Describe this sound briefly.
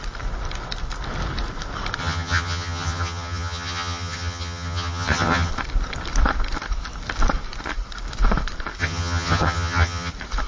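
Classic cross-country skis hissing along packed snow tracks, with wind rumbling on the microphone.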